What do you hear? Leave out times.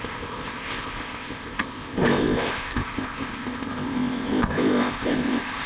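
Dirt bike engine revving up and down in repeated throttle bursts while riding a woods trail, with a couple of sharp knocks along the way.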